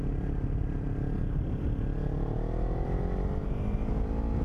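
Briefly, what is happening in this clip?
Kawasaki Ninja 300's parallel-twin engine pulling under acceleration.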